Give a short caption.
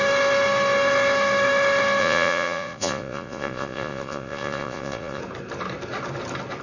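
Cricut cutting machine loading and moving a cutting mat.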